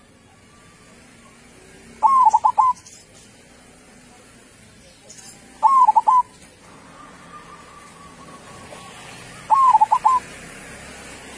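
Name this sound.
zebra dove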